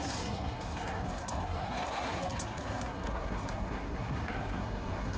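Street noise: a steady low rumble of traffic, with a louder swell about two seconds in.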